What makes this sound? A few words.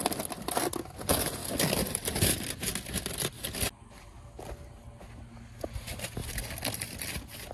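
aluminum foil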